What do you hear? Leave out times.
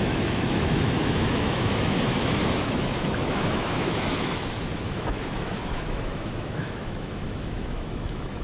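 Surf breaking and washing around rocks at the water's edge, surging loud and easing off in turn, with wind buffeting the microphone.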